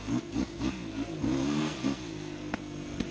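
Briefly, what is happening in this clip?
Yamaha dirt bike engine revving hard on a trail ride, its pitch rising and falling again and again as the throttle opens and closes, with occasional knocks over bumps.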